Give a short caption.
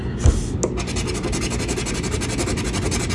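Scratch-off lottery ticket's coating being scraped off in rapid, continuous strokes.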